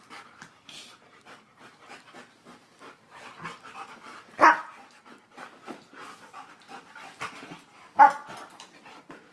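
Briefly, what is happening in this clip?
Two dogs play-fighting at close range: growls and panting broken by several sharp barks.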